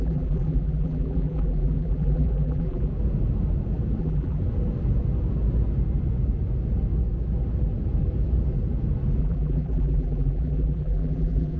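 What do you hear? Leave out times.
Steady low rumble of engine and cabin noise inside an Airbus A319 airliner, with a faint constant hum above it.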